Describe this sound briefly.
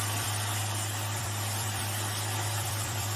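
Stump grinder's engine running steadily under load as its cutter wheel grinds into a tree stump: a constant low engine hum beneath a wide hiss of grinding wood.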